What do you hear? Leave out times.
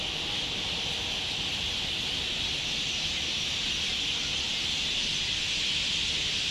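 Steady outdoor background noise: a constant high-pitched hiss with a low rumble underneath, unchanging throughout.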